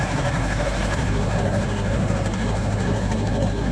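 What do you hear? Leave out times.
Kubota V2003 four-cylinder diesel in a New Holland L213 skid steer starting up.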